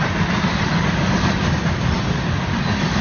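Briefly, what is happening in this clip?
Freight cars of a mixed freight train rolling past close by: a steady, loud rumble of steel wheels on the rails with a clickety-clack of the wheels.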